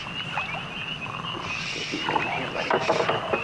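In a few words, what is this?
fish splashing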